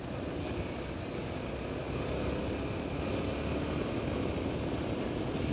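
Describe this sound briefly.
Yezdi Adventure motorcycle's single-cylinder engine running on the move, a steady rumble mixed with rushing wind and road noise, growing gradually louder.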